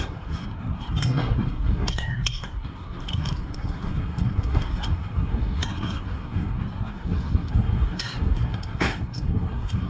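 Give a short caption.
Metal spoons clinking against ceramic plates and bowls during a meal, several sharp clinks scattered through.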